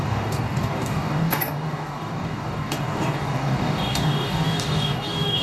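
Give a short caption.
Steady background rumble of road traffic, with scattered small clicks and taps from the plastic casing and parts of a feature phone being handled.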